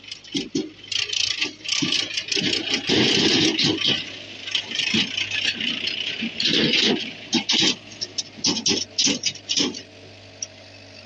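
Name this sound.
tractor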